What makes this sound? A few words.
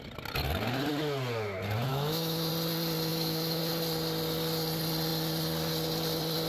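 concrete saw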